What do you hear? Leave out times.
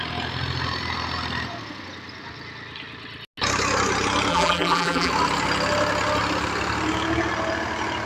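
Powertrac 435 tractor's three-cylinder diesel engine running steadily while pulling a cultivator through the soil.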